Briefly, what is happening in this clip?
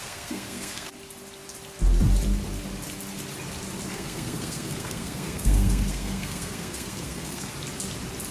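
Steady rain, with scattered drips and patters, over a looped soundtrack.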